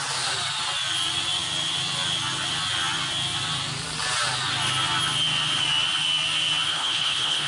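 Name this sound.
angle grinder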